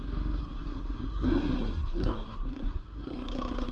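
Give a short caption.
450cc single-cylinder four-stroke enduro motorcycle ridden off-road, its engine rising and falling with the throttle.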